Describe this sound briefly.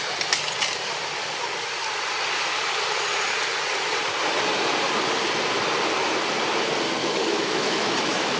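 Steady outdoor background noise with indistinct voices.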